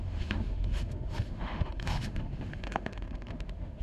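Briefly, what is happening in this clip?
Chevrolet-powered jet boat engine running at speed.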